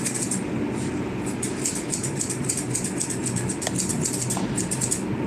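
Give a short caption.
Grooming scissors snipping a Shih Tzu's facial fur in quick runs of small crisp clicks, pausing briefly between runs.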